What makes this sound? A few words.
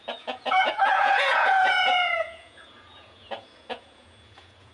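rooster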